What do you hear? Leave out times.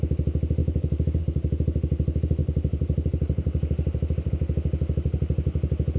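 Dirt-bike engine idling steadily.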